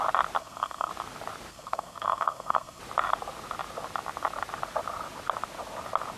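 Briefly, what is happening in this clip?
Insect larvae gnawing inside stored grain kernels, picked up by a high-sensitivity sensor. The sound is an irregular crackling scrape with sharp clicks scattered through it, a few much louder than the rest.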